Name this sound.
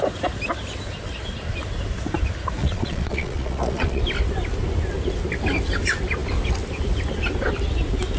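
chickens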